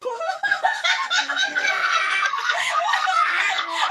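Two women laughing hard together in high-pitched, quick repeated bursts that overlap, heaviest in the middle.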